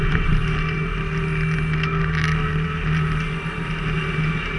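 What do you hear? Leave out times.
Skid steer engine running steadily under hydraulic load while it works a log-splitter attachment.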